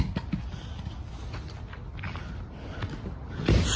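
A few faint ticks and rustles, then a single sharp, loud impact near the end, likely something thrown or swung striking a target.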